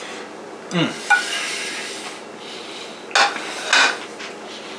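Dishes clinking on a table: a short clatter about a second in, then two sharp clinks about half a second apart near the middle.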